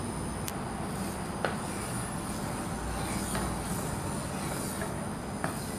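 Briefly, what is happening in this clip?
Steady hum and hiss of an induction cooktop heating cooking oil in a nonstick pan, with a few light taps of a wooden spatula against the pan.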